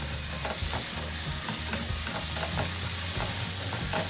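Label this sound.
frying food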